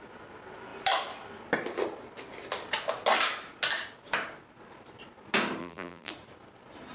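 Kitchenware clattering as it is set down and handled on a countertop, such as a ladle, plate, glass jar and plastic container: about ten irregular sharp knocks and clinks, starting about a second in and stopping near the end.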